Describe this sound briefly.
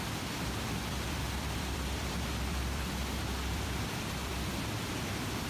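Water pouring down the many tiers of a large terraced concrete waterfall fountain into the pool below. It makes a steady, even rush with no breaks.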